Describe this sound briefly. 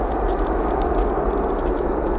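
Jet engines of a Boeing 747 at takeoff power, a steady loud rushing noise heard from behind as the jet rolls away down the runway, with many small clicks on the microphone.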